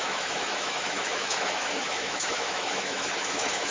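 Cooked prawns being shelled and eaten by hand: a few small, sharp clicks and crackles scattered over a steady background hiss.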